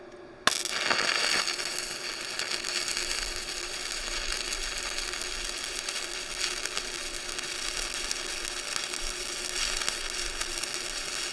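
Stick-welding arc from a 7018 electrode at 100 amps: it strikes with a sharp snap under a second in, then burns with a steady crackling sizzle as the bead is laid.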